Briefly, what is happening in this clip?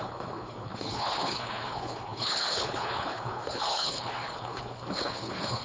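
Hockey goalie's skate blades scraping and carving the ice as he pushes and shuffles across the crease.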